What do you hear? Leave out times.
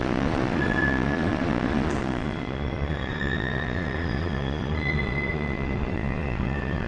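Loud, steady running noise of a vehicle or machinery.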